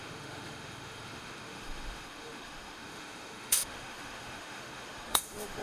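Two sharp metallic clinks of steel against a steel anvil, about a second and a half apart, each with a brief ring, over low background noise.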